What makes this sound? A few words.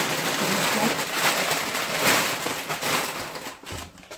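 handling noise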